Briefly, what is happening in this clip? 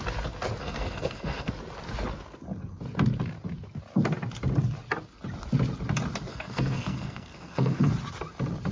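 Footsteps and irregular thumps and knocks of a canoe portage on a forest trail.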